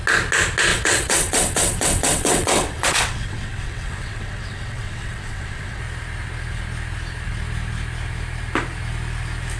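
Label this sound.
hammer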